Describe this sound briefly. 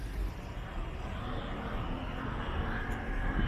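City street traffic.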